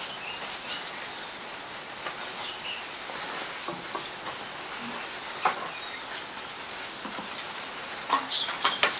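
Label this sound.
parakeet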